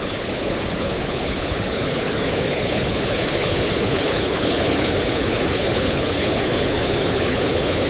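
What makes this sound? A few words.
rushing water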